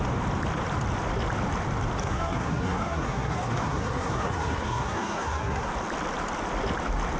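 Steady rush of shallow river water flowing and lapping right at the microphone, with small scattered clicks.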